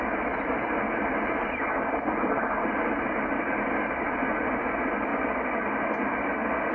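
Shortwave band noise from a Yaesu FTdx10 transceiver's speaker in upper-sideband mode: a steady, narrow-band hiss with a faint steady low tone as the dial is tuned across the utility frequencies just above 15 MHz. No station comes through.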